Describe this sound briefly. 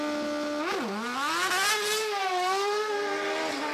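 Racing car engines.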